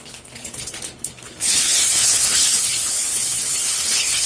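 Chopped onion tipped into hot oil that holds a tempering of mustard seeds and dals: after faint crackling, a loud steady sizzle starts suddenly about one and a half seconds in.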